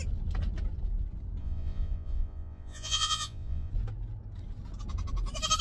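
A goat bleats twice inside a minivan cabin: one high call about halfway through and another near the end, over a steady low rumble.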